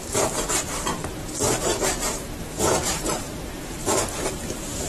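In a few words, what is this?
knife cutting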